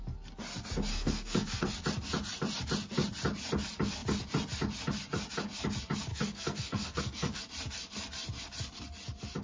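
Pink sanding sponge rubbed by hand back and forth over the chromed aluminium wheel rim, fast even strokes of about six a second starting about half a second in, scuffing the oxidised chrome rough so primer will hold.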